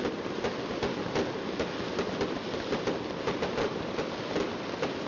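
Fireworks going off in quick succession: a string of sharp bangs and crackles, several a second, over a continuous noisy din.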